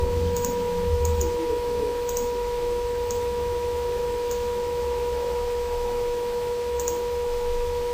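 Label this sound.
computer mouse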